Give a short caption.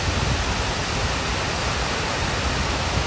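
Blue Earth River in flood rushing and churning past the Rapidan Dam: a steady, loud rush of water.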